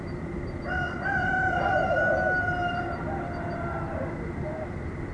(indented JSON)
{
  "title": "piton st leu, ile de la reunion",
  "date": "2010-08-14 19:55:00",
  "description": "nuit à piton saint pendant le tournage de Signature, dHerve Hadmar",
  "latitude": "-21.23",
  "longitude": "55.30",
  "altitude": "79",
  "timezone": "Indian/Reunion"
}